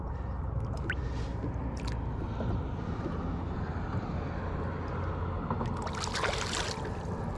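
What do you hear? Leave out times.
Light water sloshing around hands and a hand-held sturgeon over a steady low rumble.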